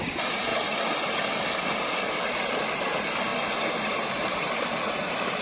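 Shallow woodland stream flowing over a low stone sill, giving a steady rush of water. There are a couple of brief knocks at the very start.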